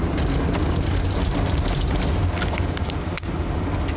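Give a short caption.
Steady road and engine rumble of a moving car heard from inside the cabin, with one sharp click late on.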